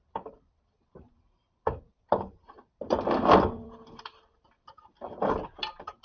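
Irregular knocks and clunks of a new coil-spring strut assembly being worked into the wheel well, metal bumping against the body and knuckle, with a denser clatter and a brief metallic ring about halfway through.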